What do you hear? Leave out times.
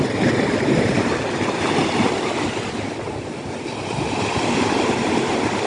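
Surf washing up onto a sandy beach.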